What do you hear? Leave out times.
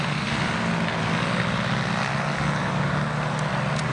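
Small racing kart engines running on track, several together, their pitch rising and falling as the karts accelerate and back off.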